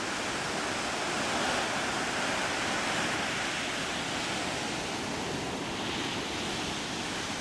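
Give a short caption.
Sea surf and wind.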